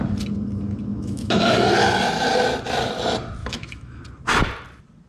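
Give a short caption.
Bench chisel paring a stopped dado in cherry by hand.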